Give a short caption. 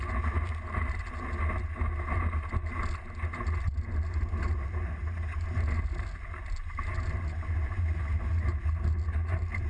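Muffled wind buffeting and water rushing against a stand-up paddleboard as it glides, heard through a board-mounted action camera's sealed housing, with a heavy low rumble and the splash of paddle strokes.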